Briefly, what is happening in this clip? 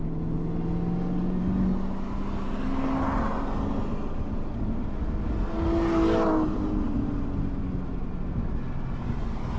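Race car engine running hard at track speed, its pitch climbing under acceleration, dropping at gear changes or braking a few times.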